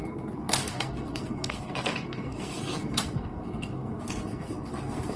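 Plastic wrapper of a disposable face mask crinkling as it is opened and the mask pulled out, in short irregular rustles over a low steady room hum.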